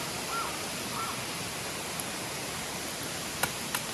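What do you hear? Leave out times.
Wood campfire crackling.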